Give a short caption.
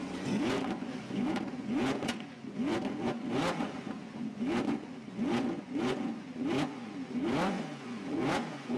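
Lamborghini Huracán RWD's V10 through a Novitec aftermarket exhaust. First the tail of a drive-by fades with falling pitch.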